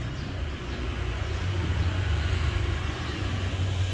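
Low, steady rumble of a motor vehicle engine, growing louder about one and a half seconds in.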